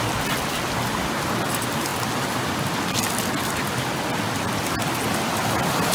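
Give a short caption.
Mountain stream running: a steady rush of water.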